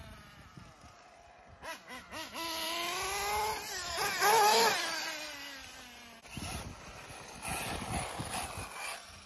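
RC buggy's motor revving as the car drives around a dirt track. The pitch climbs to a loud peak about halfway through, then falls away, and the rest is a rougher, noisier run.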